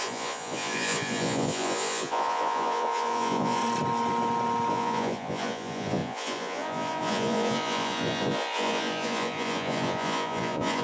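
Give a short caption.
Turning gouge cutting a vase-shaped blank spinning on a wood lathe: a continuous rough scraping and shaving of wood as chips are peeled off.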